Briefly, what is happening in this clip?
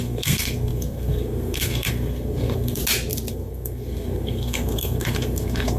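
Boiled lobster tail shell being cracked and pulled apart by hand, giving irregular sharp cracks and crunches, a few of them louder, over a steady low hum.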